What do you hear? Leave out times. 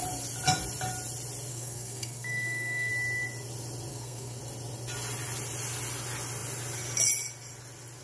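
Omelet cooking on the stove: a pan and utensils clinking, knocking and scraping over a steady low hum.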